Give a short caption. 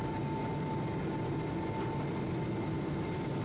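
Boeing 777-300ER's GE90 turbofan heard from inside the cabin: a steady hum.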